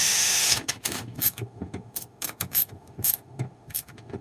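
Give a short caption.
Cordless power driver spinning a bolt on a two-stroke motorcycle crankcase in two runs.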